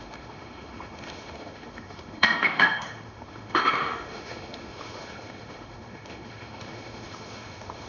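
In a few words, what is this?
simmering gravy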